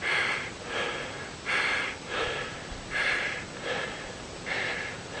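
Heavy breathing close to the microphone: a person panting in quick, regular breaths, a little over one a second.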